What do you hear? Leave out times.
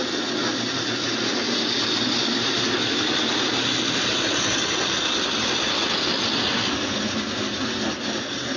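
Model railway locomotive running on sectional track, its small electric motor and gears whirring and its wheels clattering over the rails.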